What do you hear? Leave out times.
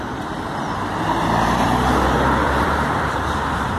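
A car driving past close by.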